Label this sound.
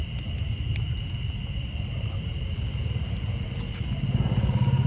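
vehicle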